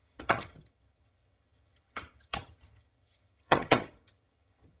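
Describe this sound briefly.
Black quick-release bar clamps being taken off and set down on a wooden workbench, with the wooden screen-printing frame handled: a string of sharp plastic-and-wood knocks and clacks, about seven in all.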